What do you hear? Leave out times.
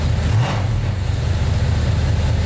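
1990 Chevy Camaro's small-block Chevy 350 with Holley Sniper throttle-body fuel injection, cold-started in freezing weather.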